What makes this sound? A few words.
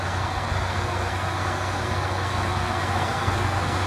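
tractor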